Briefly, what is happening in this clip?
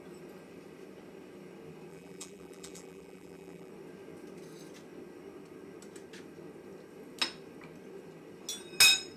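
A forge running with a steady low rushing noise, under light metal clinks as red-hot coil spring steel is levered with tongs around a bending post in a vise.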